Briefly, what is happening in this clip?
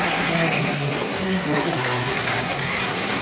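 Several 1/24-scale slot cars lapping the track, their small electric motors whining and gliding up and down in pitch as they speed up and slow down.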